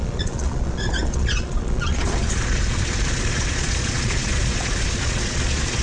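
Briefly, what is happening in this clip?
Steam boiler bottom blowdown: hot water and flashing steam rushing out of the blowdown valve and line as it is worked open and shut to flush sediment out of the fire-tube boiler.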